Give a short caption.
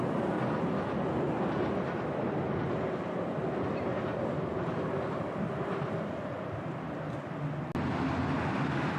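Steady outdoor city noise dominated by a low traffic rumble.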